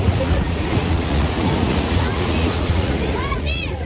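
Sea surf washing in around people wading in shallow water, a steady rush with wind rumbling on the microphone. Short high-pitched voice calls rise over it near the end.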